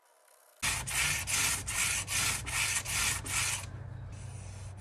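Sandpaper rubbed back and forth by hand over hardened Bondo body filler on a wooden furniture edge. The rasping strokes come about three a second from about half a second in, then turn softer near the end, over a steady low hum.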